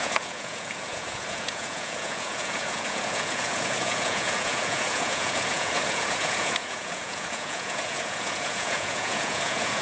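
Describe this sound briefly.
Water splashing steadily down a small stone garden waterfall fountain, a constant rushing hiss whose level steps up or down suddenly a few times.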